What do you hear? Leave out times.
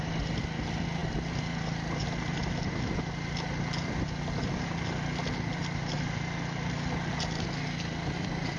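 Small motorcycle engine running steadily under way, heard from the rider's seat.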